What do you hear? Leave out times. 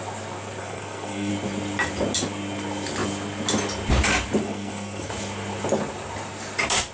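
Samsung front-loading washing machine tumbling a wet load during the wash.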